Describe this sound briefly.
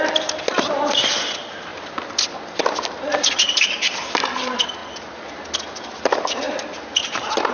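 Tennis rally on a hard court.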